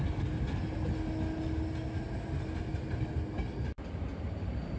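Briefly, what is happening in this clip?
Passenger train coaches rolling past at a station, a continuous rumble of wheels on rails.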